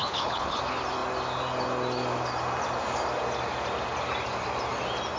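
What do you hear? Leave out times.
Small songbirds singing.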